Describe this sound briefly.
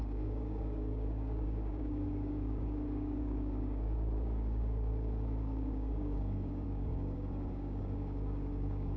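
JCB 803Plus mini excavator's diesel engine running steadily under hydraulic load, its pitch shifting a little as the arm and bucket work.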